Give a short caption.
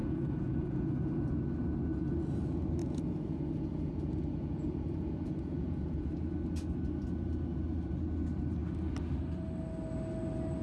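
Cabin noise of a Boeing 737-900 taxiing.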